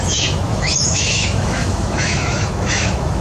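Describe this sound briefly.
Macaques calling: a run of short, high squeaks and screeches, one after another.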